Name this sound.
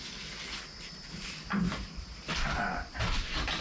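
handling sounds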